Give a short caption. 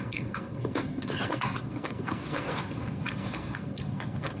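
A person chewing a mouthful of soft, sticky Korean rice cakes in soup close to the microphone, heard as many small, irregular mouth clicks and smacks.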